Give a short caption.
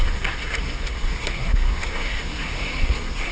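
Double-bladed kayak paddle dipping and pulling through calm river water, with irregular drips and small splashes over a low rumble, picked up by a camera mounted on the kayak.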